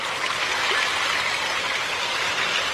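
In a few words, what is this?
fish splashing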